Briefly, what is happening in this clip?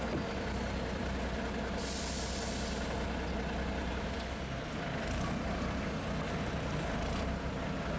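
1982 American LaFrance CTC garbage truck's diesel engine running steadily.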